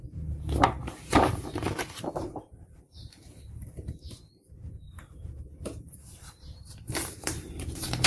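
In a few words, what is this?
paper sleeve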